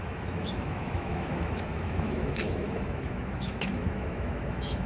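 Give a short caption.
Outdoor background: a steady low rumble with a few faint clicks and brief high chirps scattered through it.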